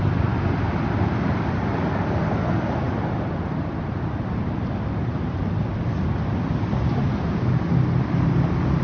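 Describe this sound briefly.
Distant rumble of a Boeing 737-800's CFM56 jet engines as it climbs overhead, blended with steady road-traffic noise.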